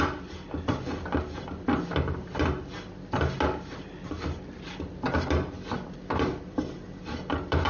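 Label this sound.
spatula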